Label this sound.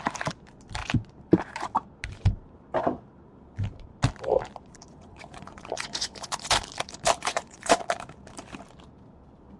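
packaging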